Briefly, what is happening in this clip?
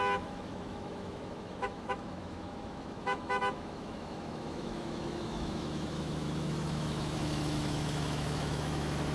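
A heavy truck engine running steadily, with horn toots.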